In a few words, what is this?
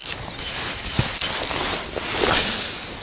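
underwater water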